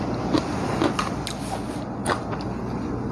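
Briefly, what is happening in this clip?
Eating with the fingers: chewing and small smacks and clicks from mouth and plate, a few short ones spread through, over a steady low hum of background noise.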